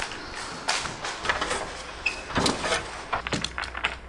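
Footsteps climbing a fiberglass ladder and stepping onto a plywood subfloor: a run of irregular knocks and clunks.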